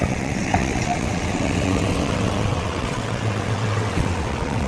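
Street ambience: steady traffic noise from cars on the road.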